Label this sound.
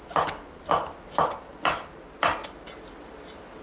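knife chopping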